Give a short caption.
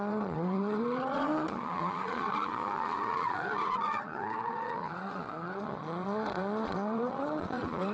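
Several drift cars sliding sideways with their engines revving hard, the pitch climbing over and over as the drivers work the throttle.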